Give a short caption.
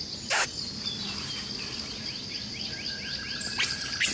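Forest ambience: a steady, high-pitched insect drone with scattered bird chirps and calls.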